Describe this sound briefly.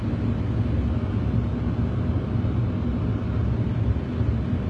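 Steady rumble of airflow and engines heard inside an airliner's cockpit on final approach.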